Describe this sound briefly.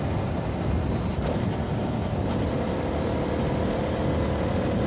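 2021 Yamaha MT-07's parallel-twin engine on its stock exhaust accelerating from low revs up through the gears.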